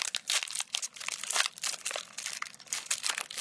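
Foil trading-card pack wrapper being torn open and peeled back by hand, a run of irregular crinkles and short tearing crackles.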